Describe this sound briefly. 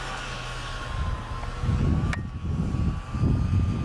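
Ski-Doo snowmobile engine running at speed with a steady high whine as the machine moves away across the snow.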